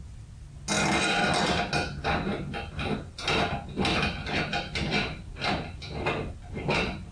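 Hands handling small fastener hardware at a stainless steel luggage rack's foot, starting a screw by hand: irregular rubbing and scraping strokes that begin about a second in, the first the loudest.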